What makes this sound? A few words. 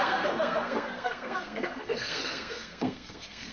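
audience laughter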